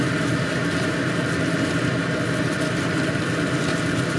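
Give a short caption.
Steady machine hum that holds one level throughout, made up of several constant tones.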